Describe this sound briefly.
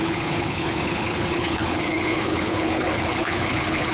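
Village street ambience: a steady low hum, probably an engine, under a light background hiss, with scattered faint clicks and knocks.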